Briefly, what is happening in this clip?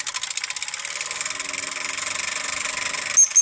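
Small hobby steam engine running with a fast, even ticking, driving a small DC motor as a generator that adds a steady whine; the engine is running low on steam as its fire dies.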